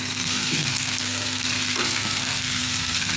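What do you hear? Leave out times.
Onions frying in hot ghee sizzle and crackle in a pan as diced raw potatoes are tipped in from a cutting board, with a steady low hum underneath.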